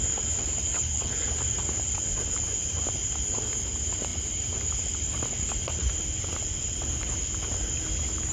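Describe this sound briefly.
Summer night insects chirring steadily in a high, continuous drone over a low steady rumble, with a few faint clicks.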